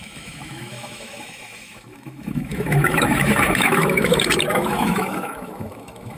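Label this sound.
diver bubbles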